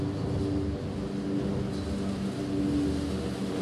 Sulphur Beach Reserve (Low Tide)
Walk along Sulphur Beach reserve at low tide
Auckland, New Zealand, 27 September